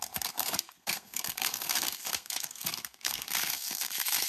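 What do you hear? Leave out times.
A cardboard blind box being handled, with a few sharp clicks and taps.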